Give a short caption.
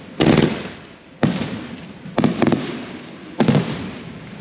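Jubilation 25-shot consumer firework cake with its shells bursting in the air.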